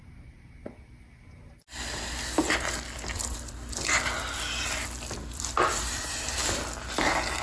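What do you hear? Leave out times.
A spoon stirring thick, sticky glutinous rice cooked in coconut milk and brown sugar in a stainless-steel pot, over a steady low sizzle. Several sharp knocks of the spoon against the pot come through.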